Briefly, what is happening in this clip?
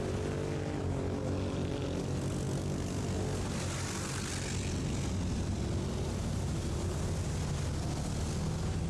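ATV engine running steadily.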